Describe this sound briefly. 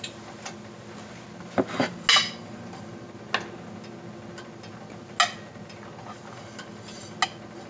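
A ceramic plate being handled on the countertop.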